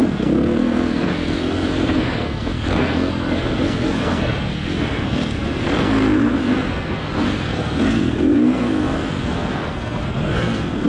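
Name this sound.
dirt bike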